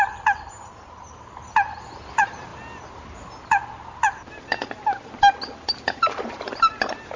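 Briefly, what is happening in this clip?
Coots calling.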